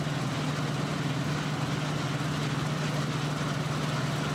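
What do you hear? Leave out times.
Claas Dominator 85 combine harvester running steadily under load while cutting grain: a constant low engine hum with the whir of the threshing and cutting machinery.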